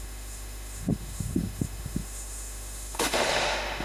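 A single shot from a Howa 1500 Mini Action rifle in .223 Remington about three seconds in: one sharp crack followed by about a second of echo dying away. A few low bumps come before it.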